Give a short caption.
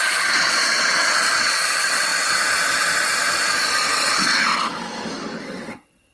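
Saeco GranBaristo espresso machine frothing milk.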